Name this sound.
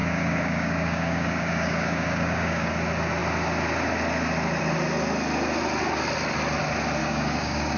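truck engine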